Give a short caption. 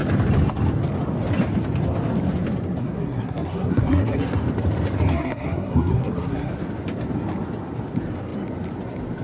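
Ford Bronco Badlands engine accelerating hard on a dirt course.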